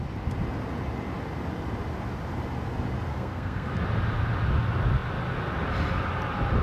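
Amtrak Southwest Chief passenger train running, heard from aboard: a steady low rumble with a noisy hiss above it, growing a little louder about four seconds in.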